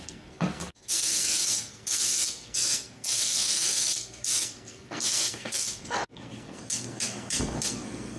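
Aerosol cooking-spray can hissing in several short bursts onto a nonstick frying pan. Near the end, a gas stove's igniter clicks rapidly several times as the burner knob is turned.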